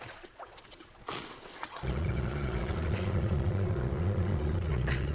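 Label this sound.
outboard motor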